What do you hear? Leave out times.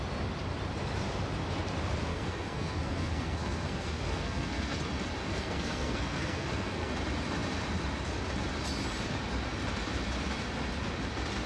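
Freight cars of a mixed manifest train (autoracks, tank cars, boxcars, covered hoppers) rolling past: a steady rumble of steel wheels on rail, with a few faint clicks.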